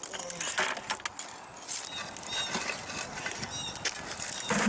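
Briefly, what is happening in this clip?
Old chimney-cap bricks and mortar being pried loose and knocked off by hand: an irregular string of sharp knocks and clinks.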